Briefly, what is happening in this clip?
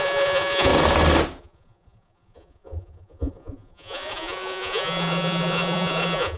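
Cordless drill-driver driving small M3 machine screws to fasten a battery-management board.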